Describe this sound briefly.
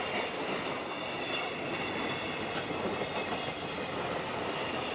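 A long freight train of container wagons running past close by, its wheels clattering over the rails in a dense, steady rumble.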